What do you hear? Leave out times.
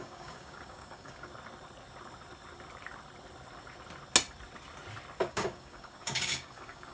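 Fish curry simmering and bubbling in a frying pan, with a spoon clinking and scraping against the pan.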